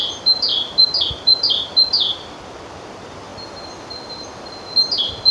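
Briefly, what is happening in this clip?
A songbird singing the same short phrase over and over.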